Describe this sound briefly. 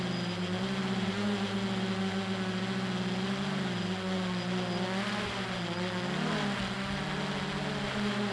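Multirotor drone's motors and propellers humming as heard from its onboard camera: several close pitches that waver up and down as the motors change speed.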